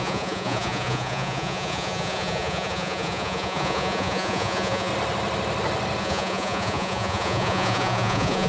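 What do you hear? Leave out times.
Diesel engine of a small Komatsu crawler bulldozer running under changing load over a steady noisy background.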